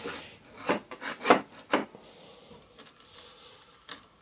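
A steel square being handled against the wooden jig fence on a table saw. There are a few sharp knocks and scrapes in the first two seconds, then a soft rubbing as it slides into place, and two light clicks near the end.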